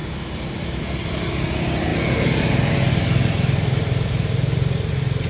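A motor vehicle's engine running with a low steady hum, growing louder over the first three seconds and easing off a little after.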